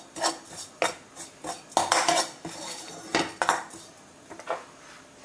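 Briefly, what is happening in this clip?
Metal spatula scraping and clinking against a steel wok while ground chili flakes in oil are stirred together with seasoning powder.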